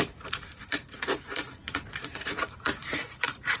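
Irregular sharp clicks and taps of clear plastic zip envelopes being handled and fitted onto a small binder's metal rings. The loudest click comes a little before three seconds in.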